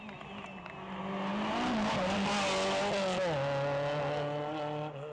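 Rally car passing at speed: the engine note builds to its loudest about two seconds in, then drops in pitch as the car goes by and fades.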